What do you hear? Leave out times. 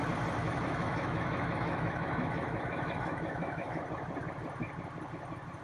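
British Rail Class 14 diesel-hydraulic shunting locomotive's diesel engine running steadily as the locomotive moves slowly past.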